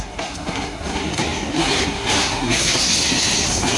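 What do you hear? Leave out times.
Sri Lanka Railways M5 diesel locomotive running light past: the engine rumble swells as it approaches, rising to a loud clatter of wheels on the track as it goes by.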